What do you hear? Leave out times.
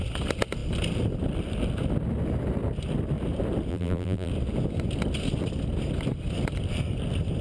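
Wind buffeting a helmet- or bike-mounted action camera's microphone over the steady rumble of a downhill mountain bike's tyres on a dirt trail at speed. Occasional knocks and rattles come from the bike over bumps.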